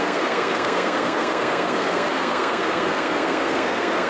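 Steady background hiss from the recording microphone and room, with no distinct events.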